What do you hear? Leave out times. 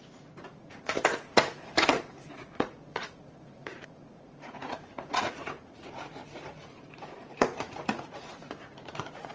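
Paper and cardboard being handled: a printed sheet and die-cut card pieces rustling, sliding and tapping against a cardboard box, in irregular crisp rustles and sharp clicks.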